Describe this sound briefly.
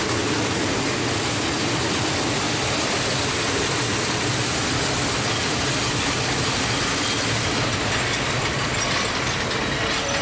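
A diesel locomotive-hauled passenger train passing close by, with a steady rumble of wheels on the rails.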